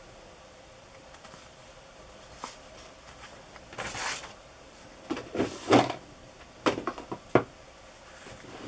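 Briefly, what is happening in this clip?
Paper cutouts and card being handled on a craft table.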